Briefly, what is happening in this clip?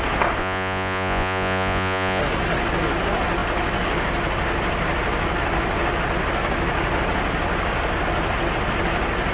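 A heavy vehicle engine running steadily with a constant hum.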